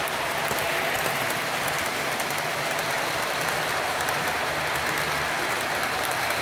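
O scale model trains running on the layout's track: a steady rolling rattle of wheels on the rails with light clicking and a faint motor whine as the cars pass.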